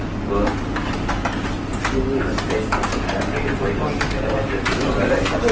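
Low murmur of people talking quietly in a small room, with scattered light clicks and taps throughout.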